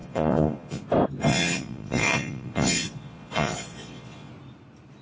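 Steel cleaver on a bamboo cutting board: two heavy chops through minced dried prawns in the first second or so, then several short scraping strokes as the blade is dragged across the board to gather the minced prawns.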